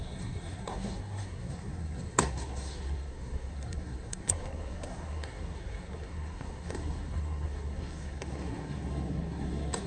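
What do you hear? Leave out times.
Tennis rally on a clay court: a racket striking the ball and the ball bouncing make scattered sharp pops, over a steady low rumble.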